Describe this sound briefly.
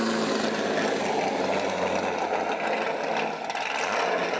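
C6 Chevrolet Corvette V8 revved hard again and again, rising and falling in pitch, with its tyres squealing as it slides through a turn.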